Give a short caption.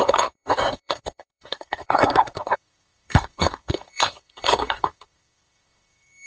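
Plastic cup and cardboard toy drinks machine being handled: a run of short scrapes, rustles and sharp clicks.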